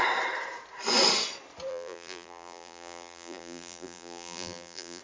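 Cloth rustling and rubbing as a gloved hand wipes with a rag under the sink. Two louder bursts of rubbing in the first second and a half, then quieter scuffing.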